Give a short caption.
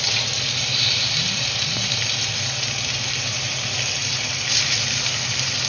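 Mutton and onions sizzling in a hot pressure-cooker pot: a steady crackling hiss over a low hum.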